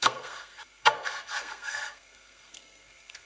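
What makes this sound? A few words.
kitchen tap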